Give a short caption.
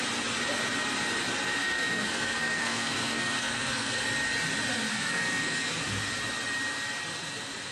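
Robot vacuum cleaner running as it travels across a wooden floor.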